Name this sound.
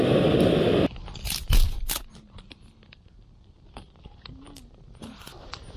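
gas torch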